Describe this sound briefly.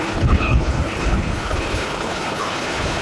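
Strong wind buffeting the microphone in uneven gusts, over the broad roar of a jet airliner climbing away.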